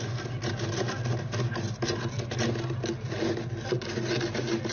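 Kitchen knife blade scraping through thick, soft freezer frost in repeated rasping strokes, with a sharp click about four seconds in and a steady low hum underneath.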